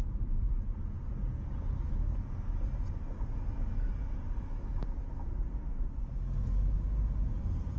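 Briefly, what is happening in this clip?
Car driving on city streets.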